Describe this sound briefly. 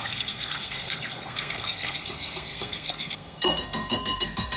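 Batter being stirred in a glass mixing bowl, with small clicks and scrapes against the glass.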